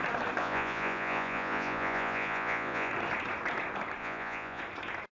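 Audience applauding at the close of a talk, dense and steady, cut off abruptly about five seconds in.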